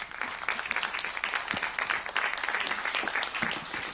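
Audience applauding: many people clapping at once, fading away just after the end.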